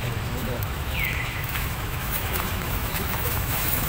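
A single short high whistled call that falls in pitch and levels off, about a second in, like a bird call, over a steady low rumble.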